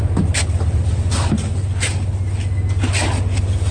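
Fishing boat's engine running with a steady low drone, with a few short scrapes and knocks of shovels digging into crushed ice.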